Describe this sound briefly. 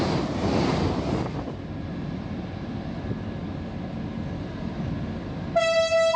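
A train runs past.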